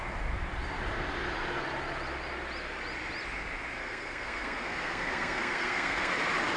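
Road traffic noise from passing cars, easing off and then swelling again near the end as another vehicle goes by. A bird chirps a quick run of short rising notes about two seconds in.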